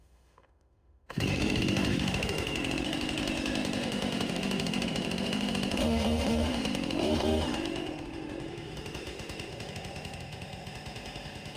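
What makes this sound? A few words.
chainsaw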